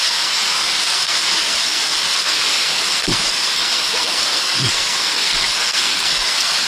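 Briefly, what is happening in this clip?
Steady rain falling on wet boulders and leaves, an even hiss. A few scattered soft knocks come from footsteps in flip-flops on the wet rocks.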